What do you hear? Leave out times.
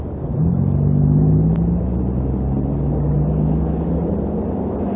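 Steady low outdoor rumble.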